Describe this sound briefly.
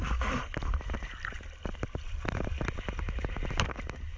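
Seawater splashing and rushing around a surfboard as a surfer paddles into an incoming wave, with a heavy low rumble and many small splashes hitting right at the microphone.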